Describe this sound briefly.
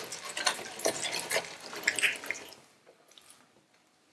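Hand-cranked Tre Spade No. 22 meat mincer grinding meat and fat through a 10 mm plate: a continuous run of wet squelching and crackling clicks as the meat is forced through.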